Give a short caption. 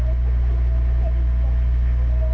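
Twin GE CF34-10E turbofans of an Embraer 190 airliner running in the distance.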